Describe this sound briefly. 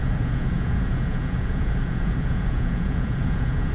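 Steady in-flight noise of a Boeing 787-8 on approach: a constant rush of airflow and engines, heavy in the low end, with a thin steady whine above it.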